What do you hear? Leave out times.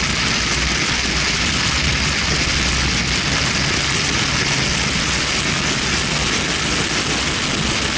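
Steady wind rush over an outside-mounted camera microphone on a BMW 1M at track speed, with its twin-turbocharged straight-six engine and tyre noise running underneath.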